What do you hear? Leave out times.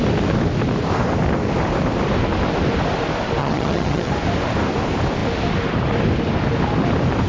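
Ocean surf breaking and washing up the beach in a steady rush.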